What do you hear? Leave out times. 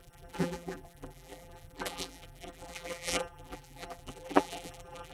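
Trading-card boxes and foil card packs being handled: irregular crinkling and tearing of wrappers and cardboard, with scattered sharp clicks and knocks as the packs are pulled from the boxes.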